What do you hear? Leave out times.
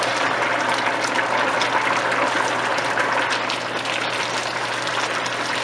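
Rice boiling hard in yakhni (mutton stock), a steady bubbling hiss as the pot is brought to a full boil before dum. Late on a spatula stirs the rice.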